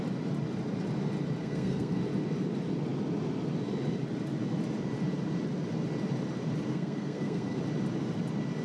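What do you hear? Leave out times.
Airliner heard from the cockpit on its landing rollout: a steady roar of engines and runway noise.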